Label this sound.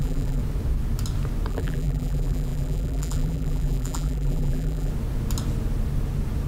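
computer mouse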